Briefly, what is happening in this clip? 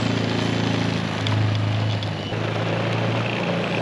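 Greenworks 80V battery-powered snowblower running under load, its electric motor and auger giving a steady whine as it throws deep powder snow.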